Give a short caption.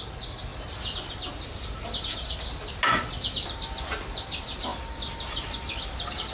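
A large knife chopping into a rack of raw beef ribs on a wooden chopping block.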